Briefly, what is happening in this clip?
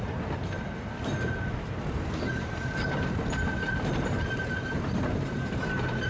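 Miniature park train running along its narrow-gauge track: a continuous rumble of wheels on rails with light clicks.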